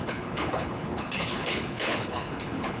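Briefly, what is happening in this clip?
A hand wrench working the bolts on a stainless-steel exhaust muffler and its mounting bracket.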